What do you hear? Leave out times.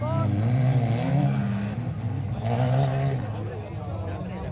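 Several off-road racing buggy engines revving hard, their pitch repeatedly rising and falling as they accelerate and shift on a dirt track, several engines overlapping.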